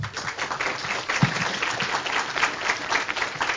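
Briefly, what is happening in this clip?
Audience applauding.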